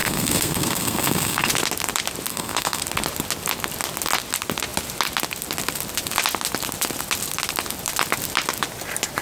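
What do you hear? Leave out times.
Burning log fire crackling, with many sharp pops and snaps close together.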